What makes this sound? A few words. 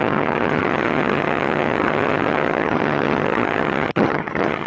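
wind noise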